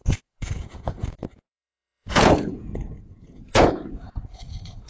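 Stevens 555 20-gauge over-and-under shotgun fired twice, about a second and a half apart, each shot with a short ringing tail. A few light clicks come before the shots and a sharp click near the end.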